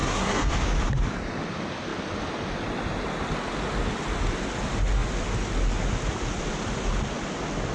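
Small mountain creek running over rocks. About a second in it cuts off with a click, and quieter wind takes over, with low gusts buffeting the microphone.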